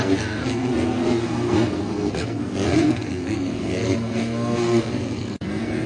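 Several motocross dirt bikes racing past, their engines revving up and down as they accelerate out of the turns and over the jumps, overlapping one another.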